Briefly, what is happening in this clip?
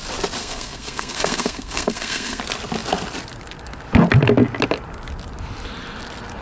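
A plastic bag crinkling and rustling as a hand rummages in a cooler.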